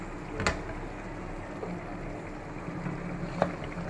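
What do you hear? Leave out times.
Mutton curry boiling hard in a pot, a steady bubbling with a low hum underneath, and a few sharp knocks of the lid and wooden spatula against the pot as it is stirred.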